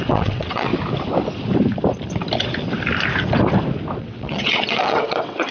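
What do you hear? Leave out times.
Orbea Rallon mountain bike descending a rough, rocky trail: tyres crunching over gravel and stones, with the bike rattling and clattering over the bumps in uneven surges.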